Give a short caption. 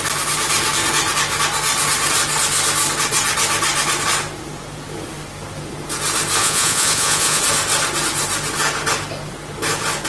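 Black marker nib scratching on paper in quick, repeated strokes, filling in solid black areas of an ink drawing. Faint.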